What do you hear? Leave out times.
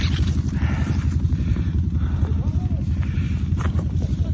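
ATV engine running with a steady low rumble, with faint voices in the background.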